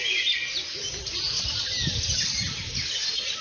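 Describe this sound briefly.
Many birds chirping and calling at once: a dense chorus of short, high notes, with a few brief low rumbles.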